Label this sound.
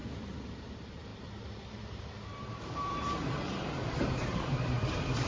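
garbage truck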